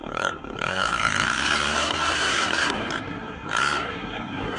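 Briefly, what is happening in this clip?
Suzuki DR-Z400's single-cylinder four-stroke engine running loud under hard throttle, its pitch rising and falling again and again.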